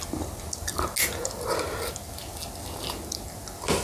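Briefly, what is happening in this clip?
Kitchen scissors snipping and fingers cracking the hard shell of a grilled giant river prawn's claw, close to the microphone.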